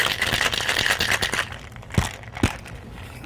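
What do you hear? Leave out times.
Ice clinking and knocking into a cocktail shaker.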